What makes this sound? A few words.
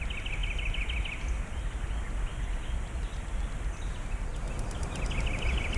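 bird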